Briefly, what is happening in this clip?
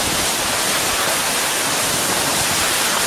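Steady, even rushing hiss of wind and snow on a moving microphone, as the camera travels downhill on a snowy slope.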